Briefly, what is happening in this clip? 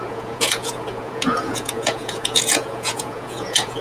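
Scissors snipping through painted paper: a long run of short, irregular snips, some coming in quick clusters.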